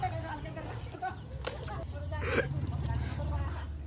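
People talking and calling out, with a short loud cry about two and a half seconds in.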